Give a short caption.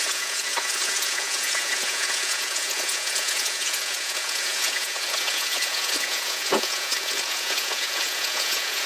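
Shielded metal arc (stick) welding: the arc of a covered electrode runs with a steady crackling hiss while laying a fill bead on steel plate.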